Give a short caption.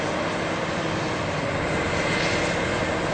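Heavy diesel engines of a Komatsu PC360LC hydraulic excavator and a Volvo A25G articulated dump truck running steadily while the excavator digs and dumps sand into the truck.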